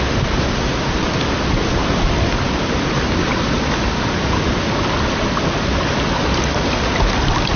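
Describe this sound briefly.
Mountain stream flowing, a steady rush of water over rocks, with a few brief sharp sounds.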